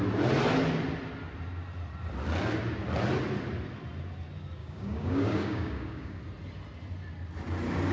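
Monster truck engine revving hard in repeated bursts, each rising in pitch over a deep running note.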